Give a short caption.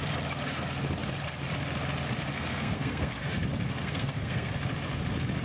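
Farmall Super H tractor's engine running steadily as it pulls a McCormick-Deering grain binder, the binder's mechanism clattering as it cuts wheat and ties it into bundles.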